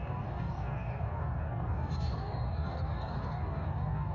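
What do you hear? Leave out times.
Birds chirping and trilling over a steady low rumble.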